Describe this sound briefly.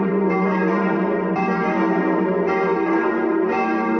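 Full peal of four steel church bells, cast by Böhler of Kapfenberg in 1922 and tuned E♭, F, G and B♭, all ringing together.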